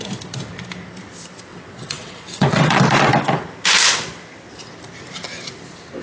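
Handling noises from a graphics card's metal heatsink and plastic fan shroud. Light scattered clicks give way, about two seconds in, to a loud clatter of rapid clicks lasting about a second, then a single sharp knock.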